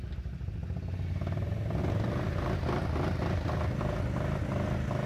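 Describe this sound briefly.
BRP Can-Am 800 ATV's V-twin engine revving hard under load as the quad churns through deep mud with its wheels spinning, the pitch rising and falling.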